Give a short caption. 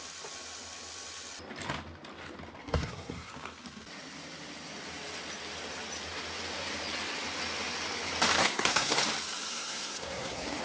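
Motorized toy brick trains running on plastic track and crashing several times: a steady motor whir and wheel rattle broken by sudden clatters of plastic bricks at each collision. The background changes abruptly several times.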